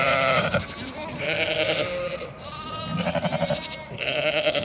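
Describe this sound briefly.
A flock of Zwartbles sheep, ewes and lambs, bleating: many separate wavering calls one after another, some overlapping.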